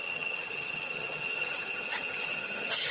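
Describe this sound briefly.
Steady, high-pitched drone of insects.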